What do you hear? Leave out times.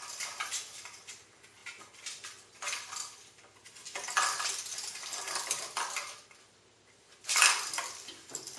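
Kittens wrestling and playing with a cardboard puzzle box on a tile floor: irregular scuffles, paws and bodies knocking against the cardboard, and toy balls clattering inside the box, in bursts with short lulls between.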